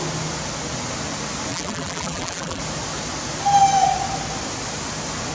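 Young macaque giving two short, high coo calls: a faint one falling in pitch at the start, and a louder one about three and a half seconds in, lasting about half a second.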